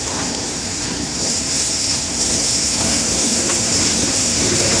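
A steady hiss that grows louder about one and a half seconds in, over a low rumbling background noise.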